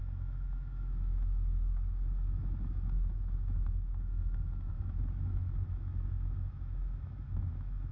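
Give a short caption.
Steady low rumble of road noise as a vehicle drives along a dirt and gravel road: tyres on the rough surface and wind buffeting a camera mounted low on the front bumper. A faint wavering whine sits above the rumble.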